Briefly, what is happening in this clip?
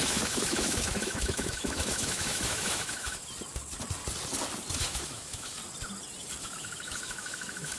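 Young lions running and scuffling in play through dry bush.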